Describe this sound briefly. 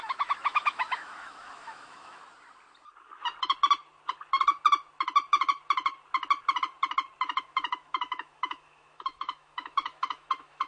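Common moorhen calling.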